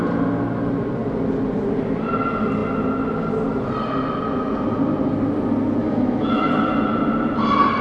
Dox, inside the installation
Recording from the exhibition Blood, Sweet, Tears by Douglas Gordon in DOX Center. Soundtrack of Bernard Hermann for the Hitchcock cult film Vertigo, mixed with regular call of crows in the TV monitors.
26 July 2009